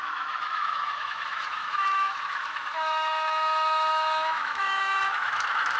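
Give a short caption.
A model locomotive's DCC sound decoder plays a Class 35 Hymek diesel-hydraulic engine sound through a small bass-enhanced speaker, getting louder as the model approaches.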